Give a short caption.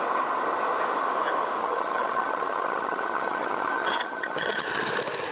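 Gauge one live steam locomotive hissing steadily as it is held on the track under steam.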